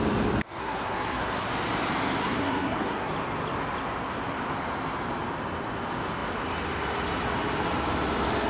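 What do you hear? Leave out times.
Airbus A320 jet engines at takeoff thrust as the airliner climbs out.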